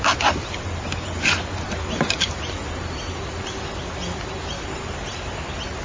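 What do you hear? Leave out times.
Steady high-pitched insect drone.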